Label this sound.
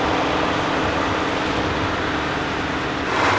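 vehicle engine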